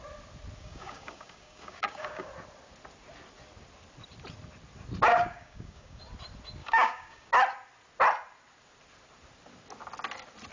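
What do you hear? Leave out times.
Kuvasz dogs play-fighting, giving short, sharp yips and barks in scattered clusters.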